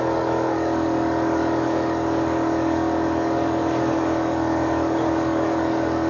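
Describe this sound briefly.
Toyota Innova engine running steadily with the hood open during an engine carbon-cleaning treatment.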